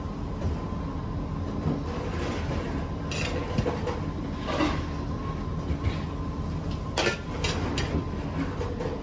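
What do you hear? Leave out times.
Metal utensils clinking and clattering against plates and dishes in scattered, sharp knocks. A steady kitchen hum with a faint tone runs under them.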